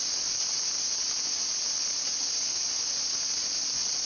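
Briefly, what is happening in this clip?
Loud, steady, high-pitched cicada chorus in the trees, with a faint low drone from the approaching diesel railcar.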